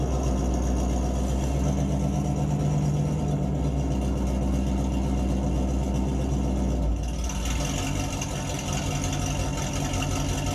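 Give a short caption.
A recorded muscle-car engine sound played back through the Tesla Model Y's Boombox feature, running steadily.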